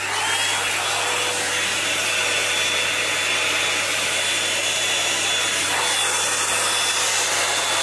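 Toni & Guy hot air brush volumiser switched on, its motor whining up to speed in the first half-second. It then blows steadily, a rush of air with a thin high whine over it.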